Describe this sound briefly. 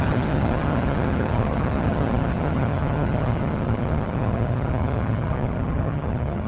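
Airbus A380's four jet engines at takeoff power, a broad rushing rumble that fades steadily as the airliner climbs away.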